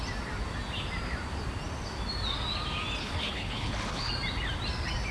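Outdoor ambience of several birds singing and chirping in short warbling phrases, over a steady low rumble.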